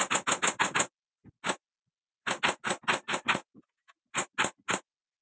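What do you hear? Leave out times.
Nail gun firing nails into wooden ceiling planks: sharp single shots in quick runs of several, about two dozen in all, with short pauses between runs.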